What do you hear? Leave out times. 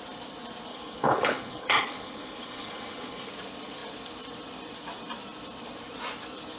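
Buttered paratha frying on a hot non-stick tawa, a faint steady sizzle, with a few clicks and knocks from a silicone spatula against the pan.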